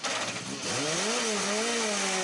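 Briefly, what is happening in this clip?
Peugeot 206 rally car's engine revved hard up and down several times in a row.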